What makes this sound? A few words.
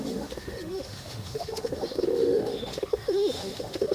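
pigeon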